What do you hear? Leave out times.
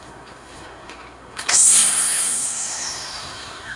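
Battery-powered cordless string trimmer given a short trigger pull.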